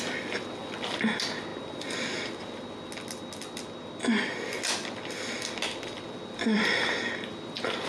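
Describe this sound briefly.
Crab leg shells cracked and snapped apart by hand: scattered sharp cracks and clicks.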